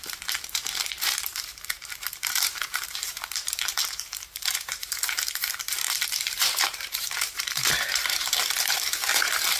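Gift wrapping crinkling and tearing in irregular crackles as a small parcel is unwrapped by hand, with a dull knock about seven and a half seconds in.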